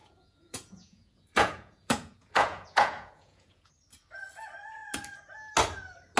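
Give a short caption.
Knife chopping fish on a cutting board.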